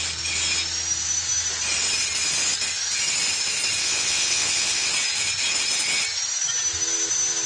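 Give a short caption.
Angle grinder grinding down the welded joints of a steel bicycle frame to smooth them. Its high whine dips several times and climbs back.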